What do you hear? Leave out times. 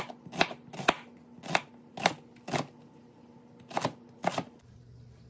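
Kitchen knife slicing a white onion on a plastic cutting board.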